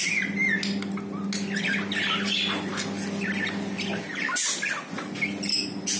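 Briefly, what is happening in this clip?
Budgerigars chattering: a steady stream of short, sharp chirps and squawks.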